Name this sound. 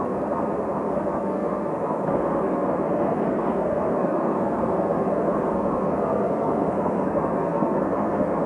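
diesel locomotive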